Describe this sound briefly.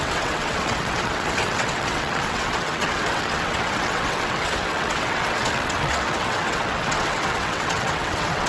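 Electric model trains running on the layout's track.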